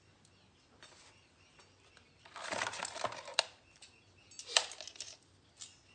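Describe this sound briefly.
Intermittent handling clatter: short knocks, clinks and rustles in a few clusters.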